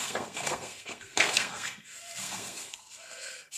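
Paper rustling and crinkling as a spiral-bound notebook page is turned over, with louder crackles at the start and about a second in.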